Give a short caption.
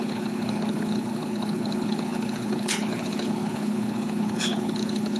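Steady low machine hum, with a few short, sharp clicks of a kitchen knife against a plastic cutting board as clam meat is sliced.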